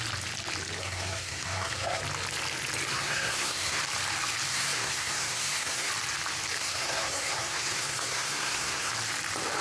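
Green chillies, curry leaves, dried red chillies and dal frying in hot oil in a metal kadai: a steady sizzle full of fine crackles, with a sharper pop about one and a half seconds in, as a metal spatula stirs them around the pan.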